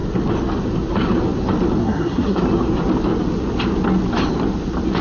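Railroad freight gondola cars rolling along the track: a steady low rumble with irregular clicks and knocks.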